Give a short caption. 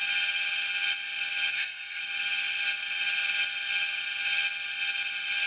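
Wood lathe running with the beech workpiece spinning under abrasive.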